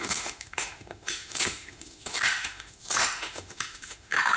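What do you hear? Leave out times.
Hands squishing and pulling sticky slime: an irregular run of wet crackles and pops, with a few longer tearing sounds as the slime is pulled apart.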